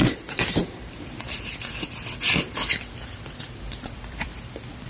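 A few faint, short clicks and slides of a stack of Pokémon trading cards being handled in the hands, mostly in the first second and again around the middle, with near silence between.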